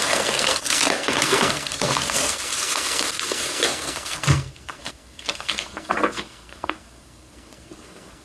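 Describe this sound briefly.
A taped cardboard shipping box being opened by hand: the tape slit with a cutter and the cardboard flaps pulled and scraped, in irregular scrapes, crackles and clicks.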